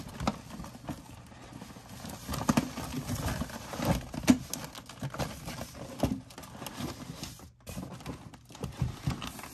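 Black plastic 4-inch nursery pots and their tray knocking and scraping as a heavy tray of potted plants is set down and shuffled into place on a shelf, with a run of irregular clatters and thumps.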